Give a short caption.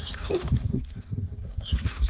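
Young chicks peeping in short, high chirps here and there, over rustling in the wood-shaving bedding.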